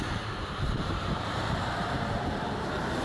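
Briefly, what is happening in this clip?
A car engine running hard as the car drifts on packed snow, its driven wheels spinning and throwing up snow, with a steady dense rumble throughout.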